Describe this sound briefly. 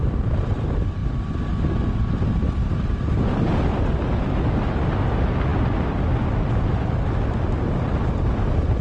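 Wind rushing over an action camera's microphone on a fast downhill bicycle ride: a steady, loud low buffeting, with a faint thin whine running through it.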